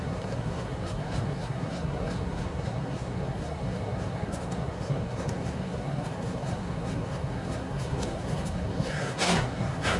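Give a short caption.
Tissue rubbing and scrubbing over a graphics card's memory chips to clean off dust and old residue: light scratchy strokes and small handling clicks over a steady low hum.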